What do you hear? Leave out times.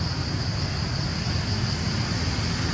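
Steady high-pitched drone of a forest insect chorus, unbroken throughout, over a low rumble.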